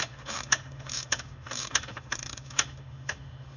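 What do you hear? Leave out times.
Socket ratchet with a 10 mm socket clicking in short rasping bursts on each back-stroke as it runs down the bolt of a car battery's hold-down clamp.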